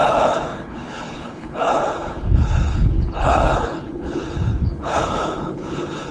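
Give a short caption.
A man breathing hard.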